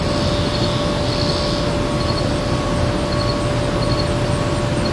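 Insects chirping in an evening field: short triple chirps about once a second, and a faster, higher ticking about three times a second, over a faint steady hum.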